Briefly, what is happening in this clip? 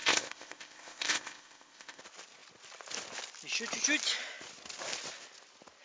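Heavy forged felling axe (1850 g head on a 75 cm handle) chopping into the base of a dead standing tree.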